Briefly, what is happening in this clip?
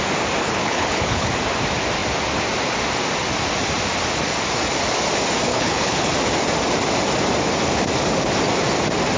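Ocean surf breaking on a sandy beach.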